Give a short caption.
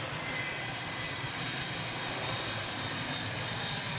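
Jet engines of a taxiing Boeing 757 airliner at low thrust: a steady rush with a high whine, its tone slowly sweeping as the aircraft moves.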